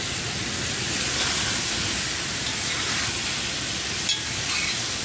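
Doves and sausage sizzling steadily as they brown in a black pot, with one sharp click about four seconds in.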